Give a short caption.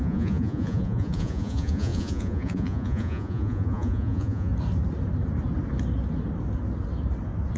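An American Pit Bull Terrier's paws scuffing and thudding on bare dirt and grass as it chases a flirt pole lure.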